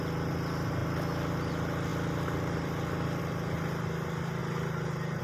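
Motorcycle engine running at a steady speed while riding, heard from on the bike, with a steady hiss of wind and road noise.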